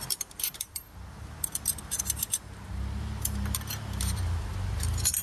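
Flat steel bottom bracket wrenches, a cup wrench and a lock ring spanner, clinking against each other and against the bottom bracket cup and lock ring as they are fitted: a string of sharp metallic clicks. A low rumble runs underneath from about halfway through.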